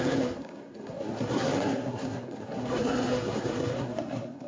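Computerized sewing machine stitching a dart in a shirt, running in fast continuous stitches. It eases off briefly about half a second in, runs on again, and stops near the end.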